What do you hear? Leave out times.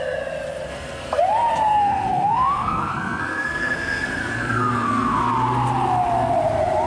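Siren of a 2015 International TerraStar rescue ambulance on an emergency run.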